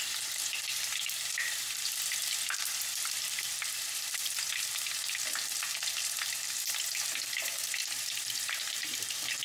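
Egg rolls shallow-frying in hot oil in a pan: a steady sizzle with many small crackling pops, while metal tongs turn them in the pan.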